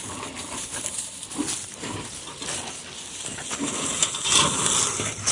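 Rustling and crunching in dry leaf litter, with scattered small clicks and knocks.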